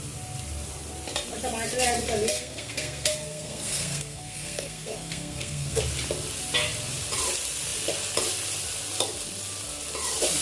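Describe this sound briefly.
Chopped onions, joined by chopped tomatoes, sizzling in hot oil in an aluminium kadai while a perforated metal slotted spoon stirs them, scraping and clinking against the pan in short strokes throughout.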